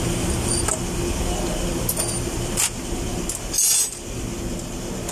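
A few light metallic clicks and clinks of tools and parts being handled on a Toyota 2GR V6 cylinder head, the loudest a brief clatter about four seconds in, over a low steady background hum.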